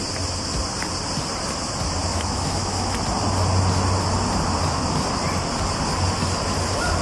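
A steady, high-pitched insect chorus that does not change, with a low rumble underneath.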